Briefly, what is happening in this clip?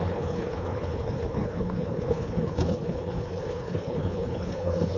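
Road bicycle rolling at about 30 km/h, heard through a bike-mounted action camera: a steady whir of tyres and drivetrain with rushing road and wind noise.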